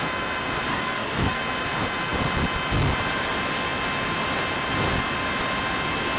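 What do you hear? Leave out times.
Electric motor of a foam RC jet plane running at steady throttle, heard from a camera mounted on the plane: a steady whine over rushing airflow, with a few short low thumps of wind buffeting the microphone.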